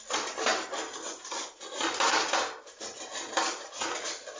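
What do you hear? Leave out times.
Rapid, rhythmic metal-on-metal scraping and clinking from a kitchen utensil worked against a steel vessel.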